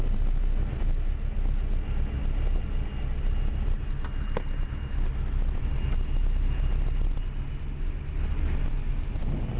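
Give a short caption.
A vehicle's engine idling, heard from inside the cab: a steady low hum under an even rushing noise.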